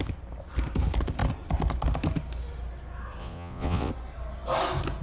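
Typing on a computer keyboard: irregular runs of key clicks, densest between about a half and two seconds in, with a short breath near the end.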